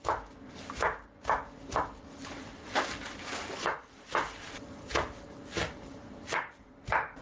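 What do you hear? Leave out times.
Chef's knife chopping onion and spinach on a wooden cutting board.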